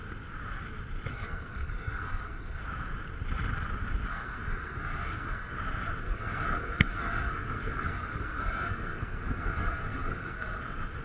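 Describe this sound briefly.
Steady rolling noise of a road bike riding on an asphalt path: low rumble from the tyres and wind buffeting the microphone.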